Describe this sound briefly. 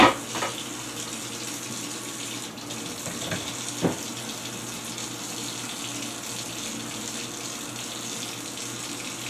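Kitchen faucet running steadily into a stainless steel sink while dishes are rinsed by hand.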